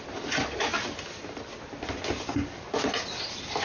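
Cardboard camera box being opened by hand: a series of short scrapes and taps as the lid and flaps are lifted and folded back.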